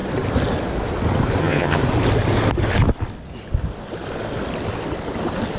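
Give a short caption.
Small waves lapping and sloshing in shallow sea water, with gusty wind rumbling on the microphone.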